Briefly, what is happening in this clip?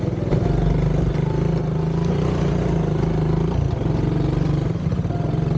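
Small ATV's engine running steadily at low speed while being ridden.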